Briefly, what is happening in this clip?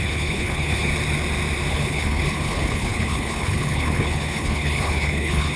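Suzuki outboard motor running steadily at cruising speed, a constant drone with the rush of the wake water over it.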